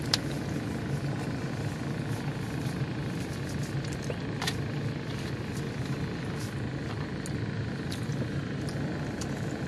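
Steady low rumble of an idling car, with a few light clicks over it.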